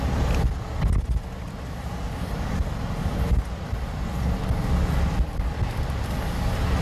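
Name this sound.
car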